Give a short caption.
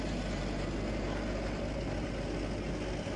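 Woodland Mills HM130Max portable sawmill running steadily, its engine driving the band saw blade through a spruce log.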